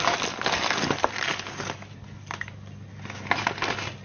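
Clear plastic bag crinkling and rustling as dried herbs are taken out of it. It is loudest for the first second or so, then there are a few light clicks, and another short burst of crinkling comes a little over three seconds in.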